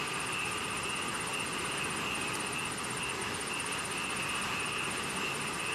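Night insects trilling steadily in even pulses, one shrill and high, one lower, over a steady low hiss.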